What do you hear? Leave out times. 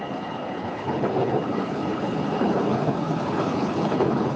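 HTM GTL8 articulated tram running along street track: a steady wheel-and-rail rumble that swells as the tram passes.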